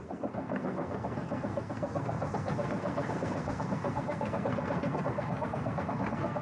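Narrow-gauge steam locomotive working along with a rapid, even beat of exhaust chuffs, several a second, growing louder over the first couple of seconds.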